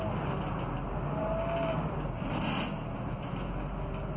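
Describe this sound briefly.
Inside the passenger cabin of a Scania K320UA articulated bus under way: the five-cylinder Scania DC09 diesel runs with a steady low rumble while a gear whine rises in pitch several times as the bus picks up speed. The whine comes from the hub-reduction rear axle, a sound typical of Scania buses. Light interior rattles are heard throughout.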